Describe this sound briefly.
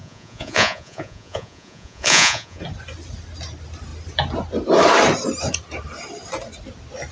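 Plastic snap clips of a Dell G15 5515 laptop's bottom cover clicking as the cover is prised loose by hand: about half a dozen sharp, separate clicks.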